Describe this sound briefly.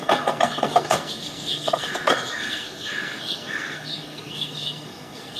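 Fox squirrel gnawing on the lip of a metal rain gutter: a rapid, rhythmic rasping like sawing, with the gutter reverberating.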